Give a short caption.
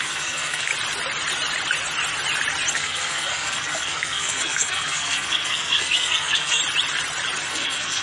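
Birds singing in short runs of rapid trilled notes, several times over, above a steady rush of flowing water.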